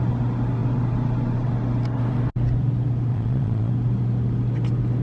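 Steady low hum of background room noise, with a brief dropout about halfway through.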